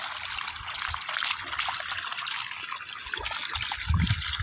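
Weak trickle of borewell irrigation water running from a pipe, with a low thud about four seconds in. The flow is thin and comes and stops in gaps, a sign that the borewells' yield has fallen.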